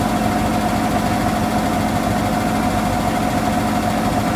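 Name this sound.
washing machine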